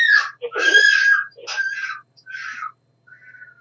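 A high-pitched voice screaming in several short bursts over the first three seconds, then a fainter, shorter call near the end.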